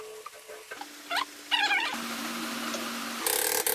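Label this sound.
hammer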